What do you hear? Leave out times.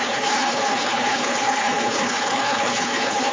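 Clausing metal lathe running steadily at about 800 RPM, with a constant whine over a mechanical hum.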